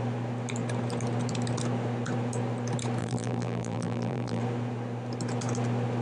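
Computer keyboard typing: faint, irregular key clicks, thinning out for a moment around four to five seconds in, over a steady low hum.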